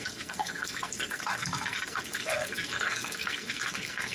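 Chicken wing frying in peanut oil in a cast-iron skillet: the hot oil bubbles and crackles with a steady, irregular run of small pops.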